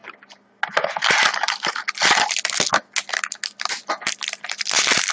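Clear plastic shrink wrap crinkling and crackling as it is torn off a sealed trading-card box. The crackles start about half a second in and come thickest near the end.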